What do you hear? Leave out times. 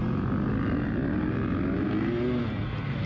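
Off-road motorcycle engine being ridden hard.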